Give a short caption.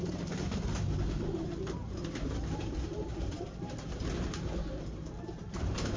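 Satinette fancy pigeons cooing, with wings flapping and clattering as birds flutter up while being caught.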